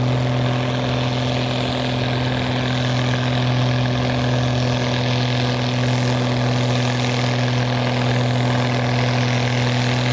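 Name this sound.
tractor engine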